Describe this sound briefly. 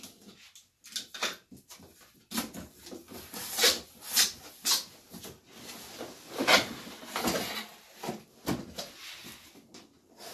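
Corrugated cardboard box being opened by hand: flaps pried and pulled apart, cardboard rustling and scraping, with irregular knocks as the box is handled on the bench.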